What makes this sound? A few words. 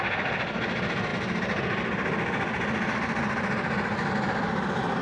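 steam train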